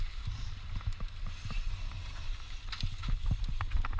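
Cross-country mountain bike descending a dry, rough dirt trail: a steady low wind rumble on the bike-mounted camera's microphone and the hiss of tyres on loose dirt, with frequent irregular clicks and rattles as the bike jolts over the ground.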